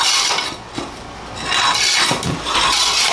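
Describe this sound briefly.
Steel toothed floor scraper scraping over a bare concrete floor in short strokes.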